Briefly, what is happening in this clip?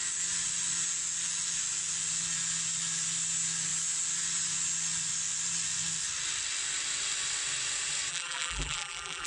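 Ryobi angle grinder with a 40-grit flap sanding disc grinding the steel face of an axe head: a steady loud whine and rasp.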